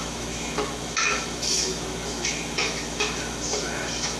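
A spoon clinking and tapping against a clear measuring cup while stirring or scooping: about half a dozen sharp, irregular clicks, over a steady low hum.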